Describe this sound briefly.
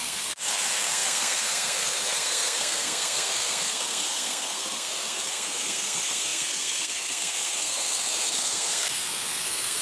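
River water rushing over a rock shelf toward the edge of a waterfall.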